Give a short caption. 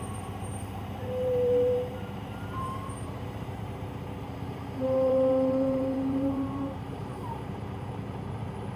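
Heavy truck's diesel engine running steadily as it backs a hydraulic boat trailer down a slipway.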